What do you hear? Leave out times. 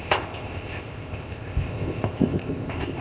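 Handling noise from an aluminium stepladder being moved and climbed while a trailer cover is worked into place.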